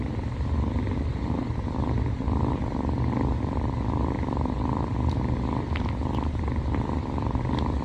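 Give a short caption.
Orange-and-white kitten purring steadily.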